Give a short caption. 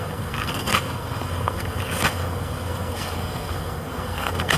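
Knife carving a hazel stick, beveling its edges.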